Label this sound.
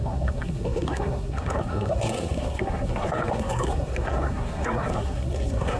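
water lapping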